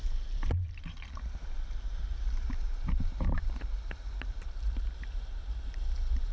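Water rush and buffeting picked up by an action camera on a pole mounted to a wake foil board riding over the water: a steady low rumble with a few sharp knocks or splashes, the strongest about half a second in and around three seconds in.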